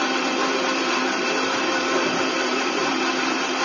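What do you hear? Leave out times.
Small electric countertop blender running steadily with a constant motor whine as it grinds papaya and aloe vera leaves.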